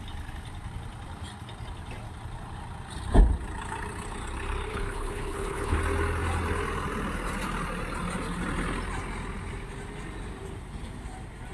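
Motor vehicle engines running, with one sharp, loud thump about three seconds in. The engine sound then grows louder for several seconds before easing off.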